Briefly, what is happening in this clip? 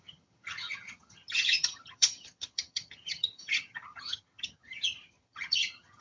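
Budgerigars chattering: a continuous run of quick, short chirps and squeaky warbles, broken only by brief gaps.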